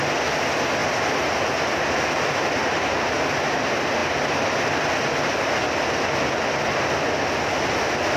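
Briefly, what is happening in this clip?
Heavy rain pouring down steadily: a dense, even hiss with no breaks.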